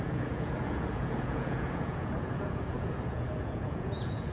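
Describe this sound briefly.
Steady low rumble of distant city traffic across an open rail yard.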